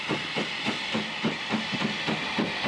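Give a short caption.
Steam locomotive running: a fast, even beat over a hiss of steam, growing louder.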